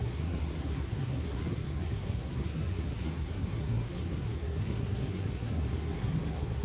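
Steady low rumble of ventilation running in a commercial kitchen.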